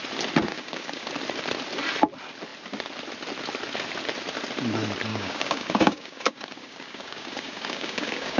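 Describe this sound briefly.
Heavy rain pelting down, a dense patter with scattered sharper hits.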